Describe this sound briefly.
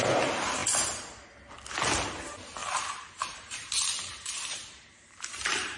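Broom sweeping and a plastic dustpan scraping across a ceramic tile floor, with gypsum board and plaster debris tipped and rattling into a plastic bucket.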